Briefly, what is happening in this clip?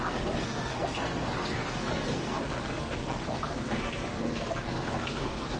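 Steady rain falling into a shallow puddle on pavement: an even hiss of many small drop splashes.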